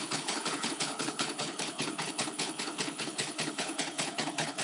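CNY portable computerised embroidery machine stitching a design into hooped fabric: a fast, even rhythm of needle strokes, about seven a second, over the hum of its motor.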